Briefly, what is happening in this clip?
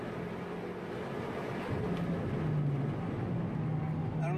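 Turbocharged 2002 Hyundai Tiburon's 2.0-litre four-cylinder engine working hard on a track lap, heard from inside the cabin.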